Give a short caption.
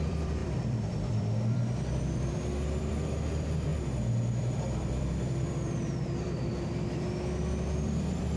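Interior of a LAZ articulated city bus under way: steady diesel engine and road noise.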